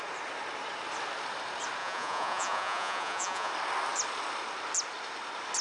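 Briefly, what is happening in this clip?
Distant Airbus A330-200 jet engines running at low power as the airliner moves slowly on the runway.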